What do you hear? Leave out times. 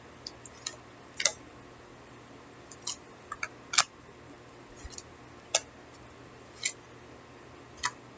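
Tarot cards being hand-shuffled: some fifteen sharp clicks and snaps at irregular intervals as the cards strike and tap against each other.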